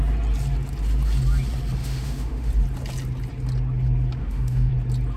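Steady low hum of a parked car's engine idling, heard inside the cabin, with a few faint clicks and rustles.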